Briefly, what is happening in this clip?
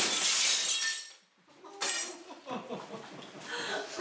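Glass smashing.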